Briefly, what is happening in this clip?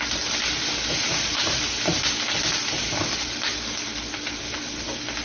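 Ginger-garlic paste frying in melted butter in a frying pan, a steady sizzle with scattered small pops and crackles as a silicone spatula stirs it around the pan.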